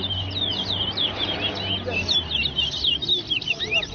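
Caged towa-towa birds singing in a whistling match: a fast, unbroken run of high, sweeping chirps and twitters.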